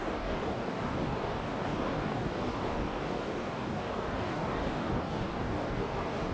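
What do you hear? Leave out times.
Steady rush of a shallow creek flowing over rocks.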